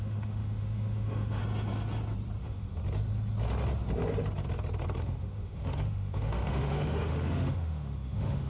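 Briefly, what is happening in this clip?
1956 International R200 wrecker's six-cylinder engine with true dual exhaust, running under load while towing another truck; the engine note rises and falls.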